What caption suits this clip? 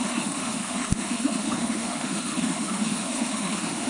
The water hits rocks when going down the hill
current, stream, waterfall